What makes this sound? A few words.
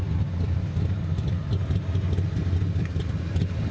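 car engine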